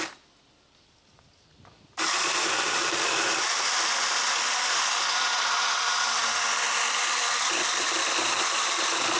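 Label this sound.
chainsaw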